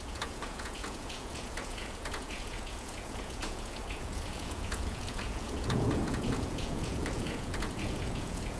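Rain falling steadily with scattered drips, fading in at the start. A low rumble of thunder comes about five and a half seconds in.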